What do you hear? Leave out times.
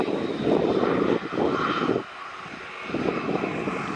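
Lufthansa CityLine Bombardier CRJ900's twin rear-mounted turbofans running loudly as it rolls out on the runway just after landing.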